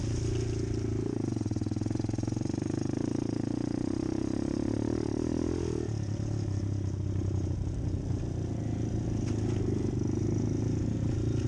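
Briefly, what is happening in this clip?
Pit bike engine running hard under the rider, heard from the saddle, its pitch climbing and dropping again and again as the throttle is opened and closed over the dirt track.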